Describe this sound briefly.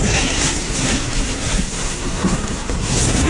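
Nylon tent fabric rustling and crinkling as a tent is unfolded and set up.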